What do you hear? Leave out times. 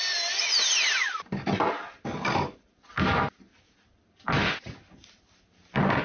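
Festool track saw ripping a rough-sawn red oak board along its guide rail.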